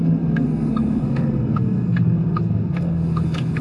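Inside the cabin of a Porsche Taycan electric car on the move: a steady low hum and road rumble, with a light tick recurring about twice a second.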